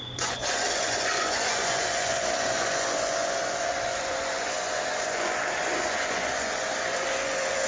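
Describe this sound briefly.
StarQ ST-25 electric pressure washer running.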